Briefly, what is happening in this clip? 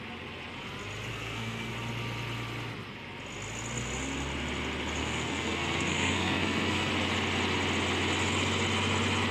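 Forklift engine running while the truck carries a heavy lathe on its forks, its speed rising and falling as it manoeuvres.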